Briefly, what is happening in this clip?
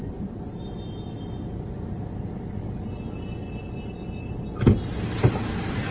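Low, steady rumble of street traffic heard muffled from inside a car.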